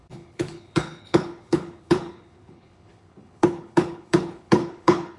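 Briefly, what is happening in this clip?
Hammer pounding on a Peerless 2300 transaxle case to drive the two case halves together over their dowels until it seats. A few light taps.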